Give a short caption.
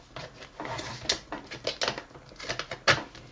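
Hard plastic Potato Head toy parts clicking, tapping and rubbing as a piece is forced into a tight hole in the hollow plastic body.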